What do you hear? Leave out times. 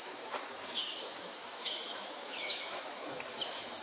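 Forest insects droning steadily at a high pitch.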